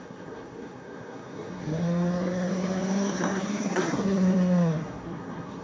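A motor vehicle driving past: its engine hum swells about two seconds in and fades away about five seconds in, the pitch dropping slightly at the end. A sharp click sounds about four seconds in.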